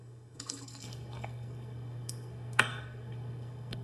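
Mango nectar poured from a shot glass into a plastic shaker cup, a liquid splashing and dripping sound, over a steady low hum. A single sharp knock about three seconds in.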